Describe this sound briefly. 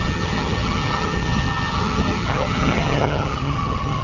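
Caterpillar 950H wheel loader's six-cylinder diesel engine running and being revved up and down.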